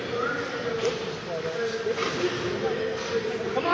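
Spectators' voices calling and chattering in a large indoor ice rink, echoing, with faint knocks from play on the ice.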